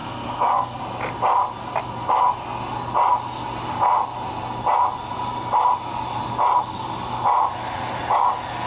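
Sound-equipped model steam locomotive chuffing slowly in an even rhythm, a little over one chuff a second, over a steady faint hum, as the train backs along.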